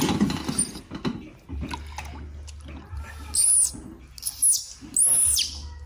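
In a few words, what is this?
monkey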